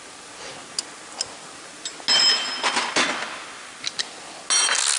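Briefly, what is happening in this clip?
Scattered metallic clinks, clicks and short clatters of hand tools and bolts being handled against an engine's intake manifold, a few of them ringing briefly.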